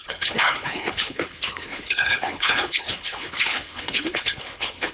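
Close-miked eating: loud chewing and slurping of noodles and crayfish, with many short clicks of chopsticks and utensils against plates.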